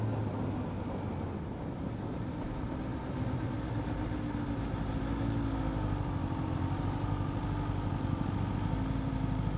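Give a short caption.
Motorcycle engine running on the move, its pitch rising and falling repeatedly with throttle and gear changes, over a steady rush of wind and wet-road noise.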